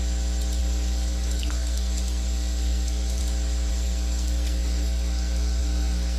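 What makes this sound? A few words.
mains hum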